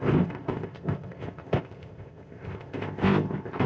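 Plastic Nerf blasters clattering and knocking against each other and a plastic tub while being rummaged through: a string of irregular knocks, loudest just after the start and again about three seconds in.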